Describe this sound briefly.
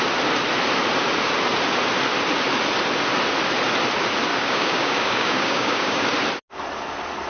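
Heavy rain falling steadily on trees and a wet lane, a dense even hiss.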